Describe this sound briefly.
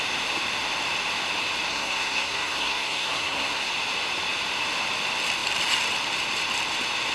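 Iguaçu Falls' cascades and rapids pouring: a steady, even rush of falling water, mostly hiss with little low rumble.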